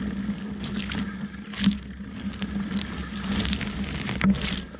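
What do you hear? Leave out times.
Mountain bike rolling along a muddy trail, heard from a camera on the chain stay right beside the rear tyre and chain: a steady rolling rumble through mud and wet dirt with several sharp clatters of the chain and frame over bumps.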